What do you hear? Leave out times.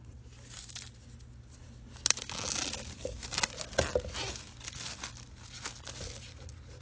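Plastic shrink-wrap being torn and peeled off a boxed game screen.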